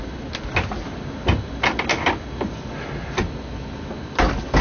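Irregular metal clicks and knocks from a reloading press and its die being handled and turned while a lead bullet is swaged, about ten in all, the loudest at the start and near the end.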